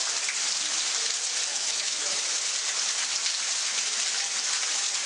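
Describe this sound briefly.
Heavy rain pouring down steadily, with water streaming off the edge of a corrugated roof.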